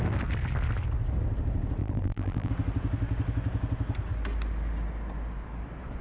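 Motorcycle engine running at low revs. A sharp knock comes about two seconds in, then the engine pulses evenly for about two seconds before settling into a low rumble.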